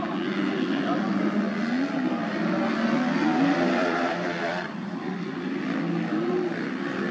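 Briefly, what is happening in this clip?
Engines of 250 cc motocross bikes racing on a dirt track, their pitch rising and falling over and over as the riders open and close the throttle through the corners and jumps.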